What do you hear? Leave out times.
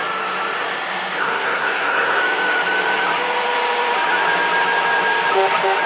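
Delta 3D printer printing a first layer.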